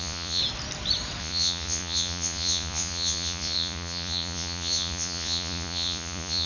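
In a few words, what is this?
bird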